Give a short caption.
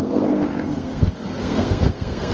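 Heavy wind buffeting on an action camera's microphone on a Honda Vario 125 scooter riding at speed.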